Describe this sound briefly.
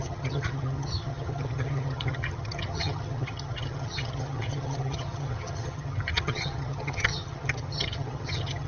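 A cat lapping yogurt from a plastic spoon at close range: a steady run of small wet tongue clicks and smacks, over a low steady hum.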